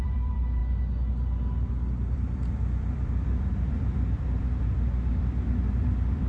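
Steady low rumble heard on the open deck of a ferry under way.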